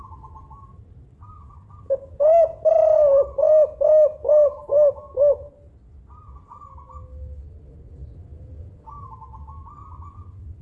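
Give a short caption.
Spotted dove cooing.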